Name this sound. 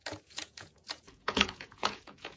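rustling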